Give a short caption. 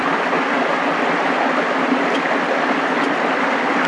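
Steady rushing noise like running water or wind through the trees.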